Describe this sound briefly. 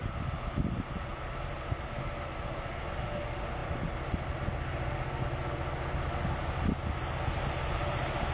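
NOHAB-built GM diesel-electric locomotives (DSB MX and MY classes) approaching at the head of a freight train.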